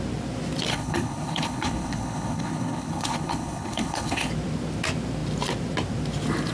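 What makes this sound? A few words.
trading cards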